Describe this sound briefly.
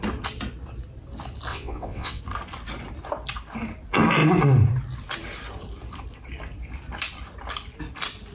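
Mukbang mouth sounds: two people chewing eggplant sambal and fried egg eaten by hand, with many small clicks throughout.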